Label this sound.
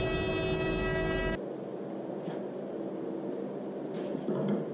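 induction heater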